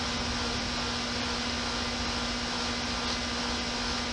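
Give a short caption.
Steady machine hum with an even hiss and one constant low tone, unchanging throughout, like a fan or similar motor running.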